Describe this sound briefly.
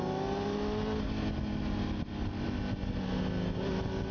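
Kawasaki ZX-10R's inline-four engine heard from on board under hard riding.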